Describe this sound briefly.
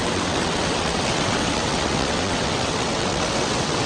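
Steady, loud rush of Oryeon Falls, water cascading down a rocky gorge.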